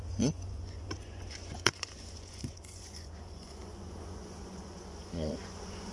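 Honeybees buzzing steadily in a hive as its wooden cover is opened, with a few short knocks, the sharpest about one and a half seconds in, from the cover and hive tool on the wooden box.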